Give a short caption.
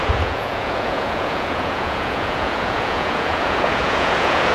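Steady rush of ocean surf, swelling and easing gently.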